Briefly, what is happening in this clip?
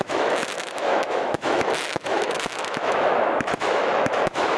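Draupner fireworks cake from Polarlys firing. It opens with a hiss and a launch thump.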